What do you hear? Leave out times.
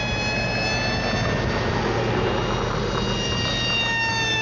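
Electric motor and propeller of a small radio-control delta plane whining in flight: a high tone with several overtones.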